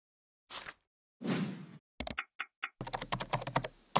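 Computer keyboard typing: a few separate keystrokes and a heavier thump about one and a half seconds in, then a quick run of clicks through the last second.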